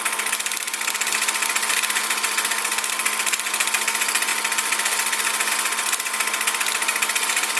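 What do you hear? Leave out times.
Steady, unchanging mechanical whirring with heavy hiss and a constant hum underneath.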